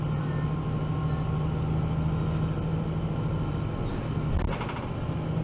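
MAN NG 313 articulated bus's six-cylinder diesel engine running steadily, heard from inside the bus as a deep, even hum. About four and a half seconds in, a short hiss and a low thump cut in briefly.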